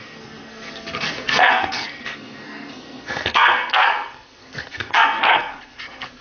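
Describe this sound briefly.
Husky puppy barking: about nine barks, some in quick pairs.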